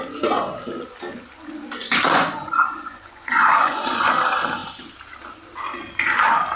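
Thick tomato-onion gravy bubbling at the boil in a metal kadai, then stirred with a steel spoon scraping through it, with one sharp knock about two seconds in.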